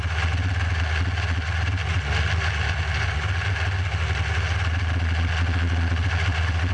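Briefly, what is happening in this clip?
Micro sprint car's motorcycle engine running hard and steady at racing speed, heard close up from on board the car.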